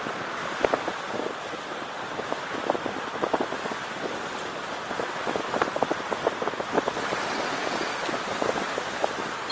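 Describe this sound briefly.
Airflow in paragliding flight buffeting an action camera's microphone: a steady rushing hiss with frequent sharp crackles and knocks from gusts hitting the mic.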